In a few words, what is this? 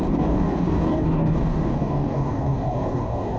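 ambient drone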